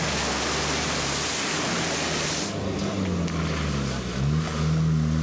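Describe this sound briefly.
Off-road SUV engine revving as it ploughs through a muddy pond.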